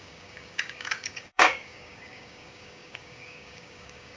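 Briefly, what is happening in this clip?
Raw eggs being cracked by hand: sharp taps and cracks of eggshell, several times.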